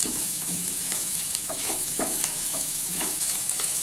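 Boiled mutton pieces sizzling steadily in oil in a frying pan over a high flame, with a wooden spatula scraping and turning them in short, irregular strokes.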